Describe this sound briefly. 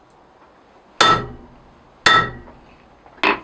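Hand hammer striking a 6 mm mild steel rod laid across a hardy cutter on the anvil, cutting into the rod.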